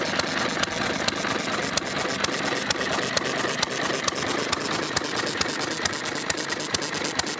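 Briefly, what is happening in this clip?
Small vintage stationary engines running: a Ruston & Hornsby ZPR 2 hp engine with a fast, even beat, its flywheels turning.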